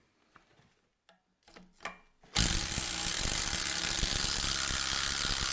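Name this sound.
impact wrench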